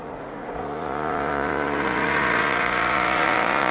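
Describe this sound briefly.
A car driven hard on a winding road. The engine rises in pitch as it accelerates.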